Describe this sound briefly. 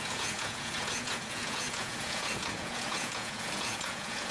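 Wire straightening and cutting machine running.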